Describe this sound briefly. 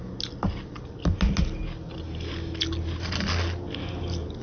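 Close-miked eating of crisp food.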